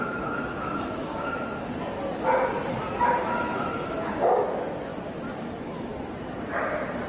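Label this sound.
dog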